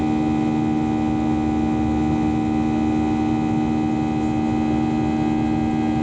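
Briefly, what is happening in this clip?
Steady in-cabin drone of a Boeing 737's turbofan engines in flight: a constant rushing noise with a strong, even hum and fainter steady tones above it.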